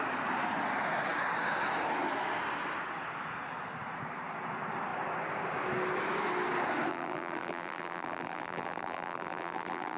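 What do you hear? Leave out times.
Road traffic passing close by: tyre and engine noise of vehicles swelling and fading in slow waves.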